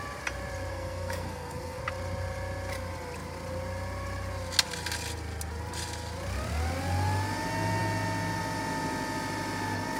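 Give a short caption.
Clark CGP 25 forklift's LPG engine running.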